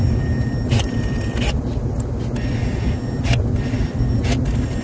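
A cordless caulking gun pressing marine sealant into screw holes. A faint high whine breaks off for about a second and then resumes, with a few short, sharp clicks.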